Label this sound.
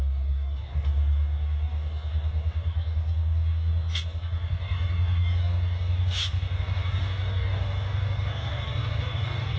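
diesel locomotive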